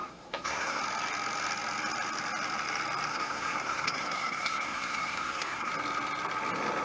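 OO gauge model train running along the track: a steady whirr from the locomotive's motor with wheel noise and a few faint clicks. The sound dips briefly just under half a second in.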